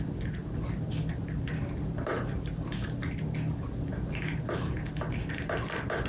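A cat chewing and lapping wet canned food: faint, wet, squishy mouth clicks and smacks. There is a louder smack about two and a half seconds in and a few more around four and a half to six seconds in.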